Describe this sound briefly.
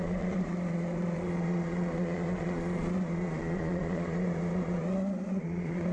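Armattan Rooster FPV racing quadcopter's brushless motors and propellers whining, heard from the GoPro on board.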